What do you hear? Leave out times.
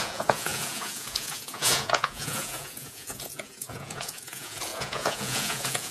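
Colored chalk blocks crushed and crumbled by hand: dense dry crunching and crackling.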